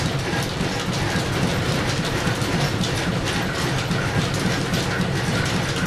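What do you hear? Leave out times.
Steam-driven overhead line shafting turning, its flat belts running over cast-iron pulleys: a steady mechanical clatter of many fine rapid clicks over a constant low rumble.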